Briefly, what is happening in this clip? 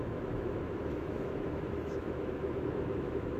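Steady rumble of a moving vehicle, mostly low in pitch, with a faint even hum running through it.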